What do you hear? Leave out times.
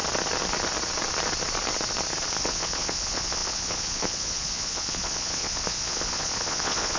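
Steady rain ambience during a walk: a constant high hiss with many small drip-like ticks, and footsteps underneath.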